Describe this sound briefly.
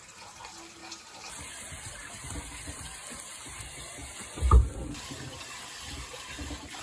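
Kitchen cooking sounds over several short cut clips: food sizzling in a pan as it is stirred, with many small clicks of a utensil.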